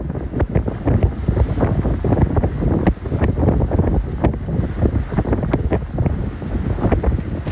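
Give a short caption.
Strong wind buffeting the microphone on a ship's open deck at sea: a loud, gusty rumble with rapid irregular buffets.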